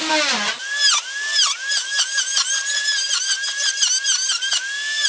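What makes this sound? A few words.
router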